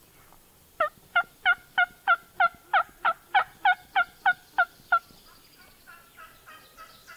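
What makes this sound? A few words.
turkey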